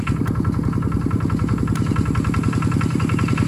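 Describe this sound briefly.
An engine running steadily at idle, with a fast, even throb.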